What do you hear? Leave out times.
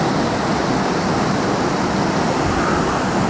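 Water rushing steadily over a low weir and through gaps in a rocky causeway, a constant even rush.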